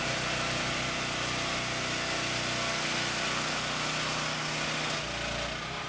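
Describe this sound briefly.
Container-delivery truck's engine running steadily, with a steady mechanical whine over it.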